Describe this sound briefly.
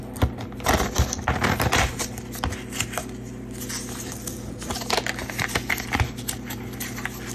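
A coin-cell battery blister pack being opened: paper backing tearing and plastic crinkling, with irregular sharp clicks, crackles and scrapes.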